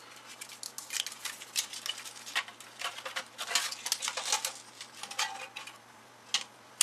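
Irregular clicks, taps and light clatter of plastic and metal parts being handled while an LCD TV's cable connectors are unplugged and its internal boards are worked loose.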